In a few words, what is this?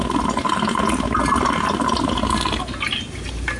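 drinking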